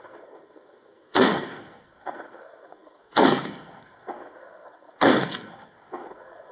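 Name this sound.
rifle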